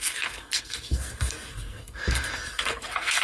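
A sheet of tracing paper rustling and crinkling as it is folded and pressed flat by hand, with a few short, sharp crackles.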